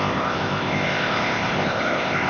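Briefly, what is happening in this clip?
The four PS-90A turbofan engines of an Ilyushin Il-76TD-90VD cargo jet running at taxi power. A steady rush of engine noise carries several high whining tones and grows slowly louder as the jet taxis closer.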